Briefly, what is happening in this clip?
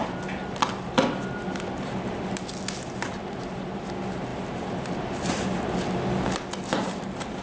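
Handling noise as a power cable is fed through the chair canvas: scattered light clicks and rustling of cable and plastic wrap, over a steady low hum.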